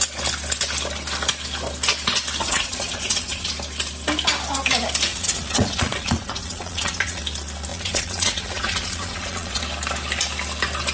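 Eggs frying in hot oil in a nonstick wok: a steady sizzle full of fine crackling spatters, with a few louder knocks past the middle.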